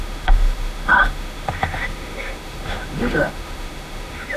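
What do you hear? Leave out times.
Indistinct voices in short bursts of a few words, with a few sharp clicks or crunches.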